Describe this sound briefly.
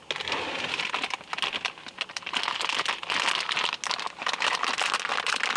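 Plastic wrapper of an instant noodle packet crinkling as it is torn open by hand and the dried noodle block is pulled out.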